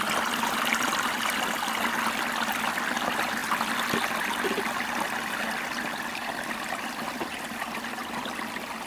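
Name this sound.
stream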